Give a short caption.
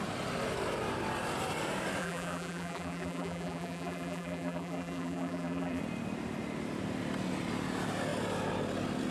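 Small engines running at the harbourside, revving up and down several times, their pitch dipping and climbing, over a steady low hum.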